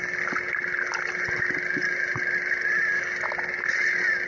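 BlueROV2 underwater vehicle's thrusters running, heard through water as a steady wavering whine, with a constant low hum and scattered faint clicks while the vehicle makes small repositioning moves.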